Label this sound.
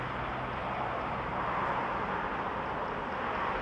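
road traffic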